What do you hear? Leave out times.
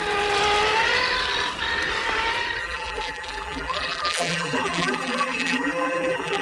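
Electric motors of RC scale crawler trucks whining, rising and falling in pitch as the throttle is worked.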